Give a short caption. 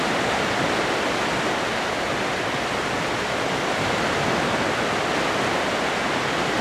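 Sea surf washing onto the shore: a steady, unbroken hiss of small waves that swells and eases gently, with no single crash standing out.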